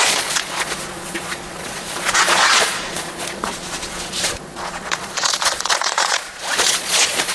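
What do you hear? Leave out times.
Nylon straps, buckles and hook-and-loop panels of a bulletproof backpack plate carrier being handled as it is pulled on and converted into a vest.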